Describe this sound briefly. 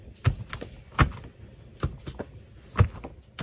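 About a dozen light, irregular taps and clicks of a rubber stamp and plastic ink pad cases being handled on a tabletop.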